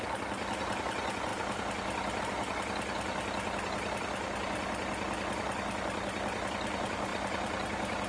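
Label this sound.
diesel engine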